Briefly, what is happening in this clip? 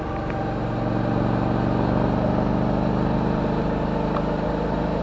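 Suzuki DL650 V-Strom's V-twin engine running steadily under way through a titanium Akrapovic exhaust.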